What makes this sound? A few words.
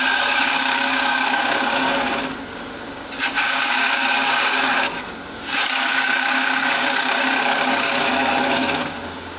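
wood lathe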